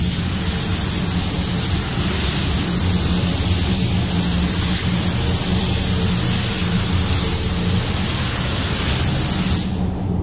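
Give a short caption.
Gravity-feed automotive spray gun laying down urethane paint.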